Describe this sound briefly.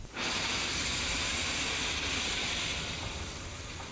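Steam locomotive letting off steam.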